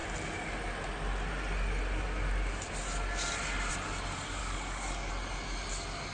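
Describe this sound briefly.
Passenger train running, heard from inside the carriage: a steady rumble of wheels on rail with a few brief sharper sounds along the way.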